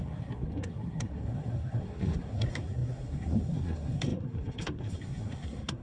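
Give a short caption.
A car driving slowly, heard from inside the cabin: a steady deep hum of engine and road noise, with a few faint clicks.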